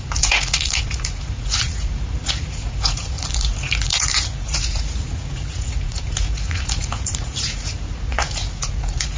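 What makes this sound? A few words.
slime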